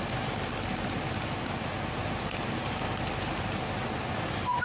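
A few sparse computer-keyboard keystrokes, light clicks, as leftover text is deleted from a name field, over a steady low background hum. A brief high chirping sound comes near the end.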